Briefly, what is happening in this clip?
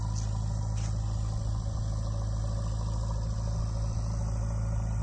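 JCB 3DX backhoe loader's diesel engine running steadily as the machine drives closer, growing slowly louder, with a few light clicks and clanks.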